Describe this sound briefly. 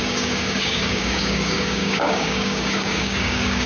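Chopped onions frying in mustard oil in a steel kadhai, a steady faint sizzle as they brown.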